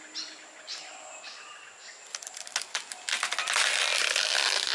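Corn plant leaves and husk rustling and crackling as a gloved hand handles an ear of sweet corn on the stalk: fairly quiet at first, then a dense run of crackles and rustling from about two seconds in, loudest near the end.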